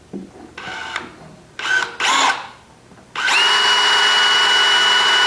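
Cordless drill driving a screw: three short bursts on the trigger, then one steady run of about three seconds with a high, even whine from the motor.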